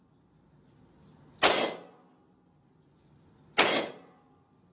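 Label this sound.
revolver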